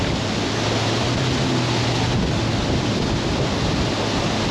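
Steady rushing outdoor noise of river water and wind at a stony riverbank, with a faint low steady hum underneath for the first couple of seconds.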